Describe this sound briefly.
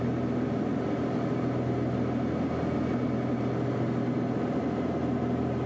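Cessna 421's twin piston engines, geared and turbocharged Continental six-cylinders, running steadily in flight, heard from inside the cabin as a loud, even drone with a few held tones.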